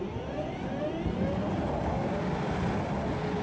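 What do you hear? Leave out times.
Northern multiple-unit passenger train running past close by.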